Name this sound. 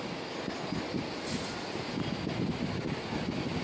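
bird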